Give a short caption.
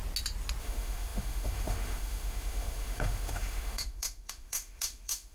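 Steel claw hammer tapping a soft copper drift to knock the jet block out of an Amal pre-Monobloc carburettor body, a tight fit.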